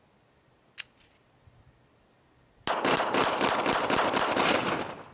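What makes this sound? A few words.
pistol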